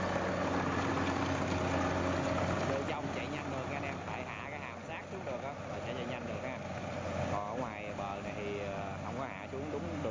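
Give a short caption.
Rice combine harvester running at working speed while cutting and threshing: a steady engine drone under a dense mechanical rattle.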